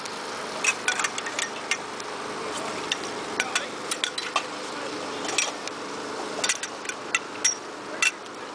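Sectional aluminium flag-pole tubes knocking and clinking together as they are pulled apart and folded up: a quick, irregular series of sharp metallic clicks.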